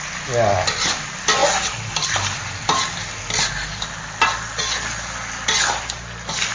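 Chicken pieces in spice paste sizzling steadily in a pan while they are stirred and turned over, with a scraping stroke about every second at uneven intervals.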